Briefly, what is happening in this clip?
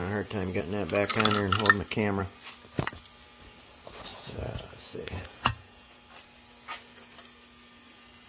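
Irregular sharp metal clicks and taps from a quarter-inch-drive socket wrench and extensions working the hex-head bolts under an outboard powerhead, over a faint steady hum.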